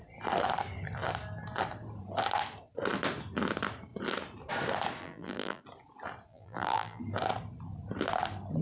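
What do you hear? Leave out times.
Hard white chalk sticks being bitten and chewed.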